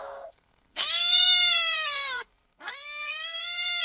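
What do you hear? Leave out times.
Domestic cat meowing.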